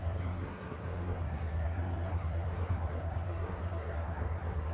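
Freight train of covered hopper cars rolling past, a steady low rumble of wheels on rail.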